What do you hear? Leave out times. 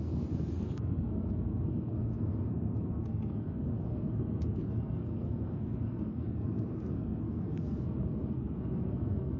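Steady low road and engine rumble inside a car's cabin at motorway speed, with a few brief faint hisses.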